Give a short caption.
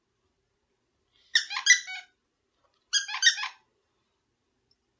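A plush skunk dog toy squeaking as a Redbone Coonhound puppy chews and shakes it.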